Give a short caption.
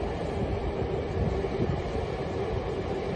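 Hankyu 9000 series electric train running through the station at speed without stopping.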